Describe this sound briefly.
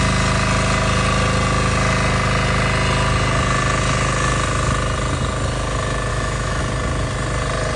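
Diesel engines of heavy machinery, excavators and a crane, running steadily as a low drone of steady tones.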